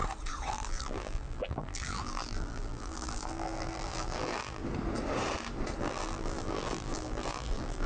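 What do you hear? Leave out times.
Close-miked crunching and chewing of crushed ice by the spoonful, with dense rapid crunches throughout.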